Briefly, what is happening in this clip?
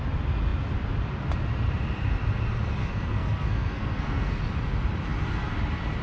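Outdoor urban ambience: a steady low rumble.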